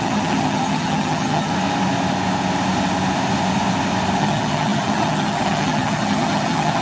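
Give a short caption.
Massey Ferguson 7274 Cerea combine harvester running steadily under load while cutting and threshing spring barley: its engine and threshing gear give a constant hum at an even pitch.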